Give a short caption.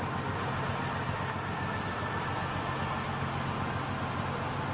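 Steady ship engine and machinery hum under a rush of wind and sea noise.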